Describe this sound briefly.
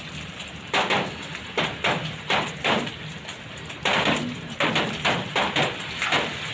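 Metal tongs clacking and knocking against a pan as spaghetti is tossed in sauce.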